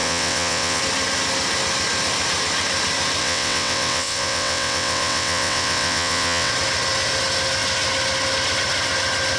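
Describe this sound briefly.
Diesel locomotive engine running steadily at an even speed.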